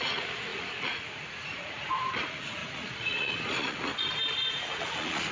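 Steady street traffic noise, with a few short knocks and some brief high-pitched tones over it.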